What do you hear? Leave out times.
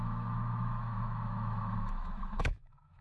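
Motorcycle engine running steadily.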